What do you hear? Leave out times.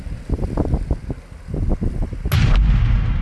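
Wind buffeting the microphone outdoors, heard as irregular low thumps and rumble.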